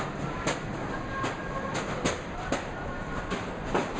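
Incline railway car of the Katoomba Scenic Railway rattling down its steep track, heard from inside the car in a tunnel: a steady rumble of wheels on rail with irregular metallic clanks every half second to a second.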